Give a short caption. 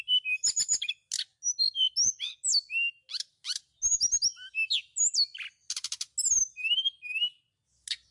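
A male tledekan gunung, a Cyornis blue flycatcher, singing a long run of quick, varied whistled phrases and rapid trills, broken by a few short pauses.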